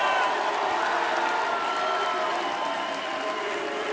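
Large arena crowd cheering and applauding steadily.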